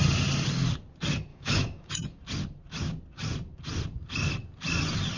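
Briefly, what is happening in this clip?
DeWalt cordless drill running into the soffit mounting plate.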